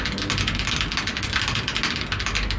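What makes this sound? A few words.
mechanical keyboard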